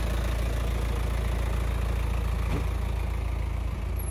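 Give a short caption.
Isuzu 4HE1 four-cylinder turbo diesel engine idling steadily.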